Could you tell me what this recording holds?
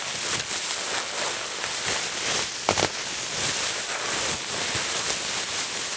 Sound effects > Objects / House appliances
A recording of bubble wrap being ripped, squashed, squeezed and popped. Recorded using Zoom F3. Rode NTG4. Dual Mono.
bubble-wrap, handled, popped, ripped, rustling, squashed, squeezed